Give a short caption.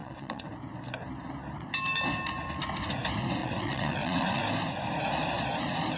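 Streetcar running on its rails.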